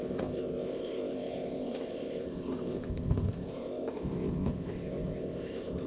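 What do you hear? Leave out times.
Simulated engine rumble played through a Hobbywing ESS Dual+ engine sound system speaker on a Traxxas TRX-4 scale RC crawler, running steadily as the truck crawls.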